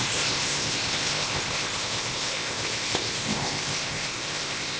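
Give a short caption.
Chopped liver and hot peppers sizzling as they fry in a hot pan: a steady high hiss.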